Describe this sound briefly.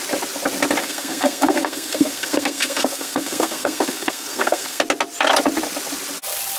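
A freshly steamed wooden rib being handled and worked into a wooden boat's hull: irregular knocks and wooden clatter over a steady hiss.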